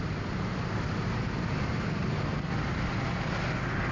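Heavy, slow-moving street traffic, mostly motorcycles with some cars: a steady mix of many engines running and road noise.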